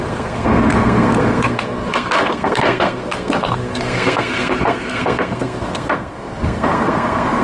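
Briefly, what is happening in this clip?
Close handling sounds of hands tying rubber slingshot bands and a pouch: irregular sharp clicks and taps with rustling between.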